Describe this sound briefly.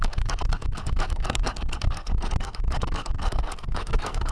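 A horse being ridden, heard from a camera on the rider: a dense, continuous rumble of hoofbeats, camera knocks and wind on the microphone.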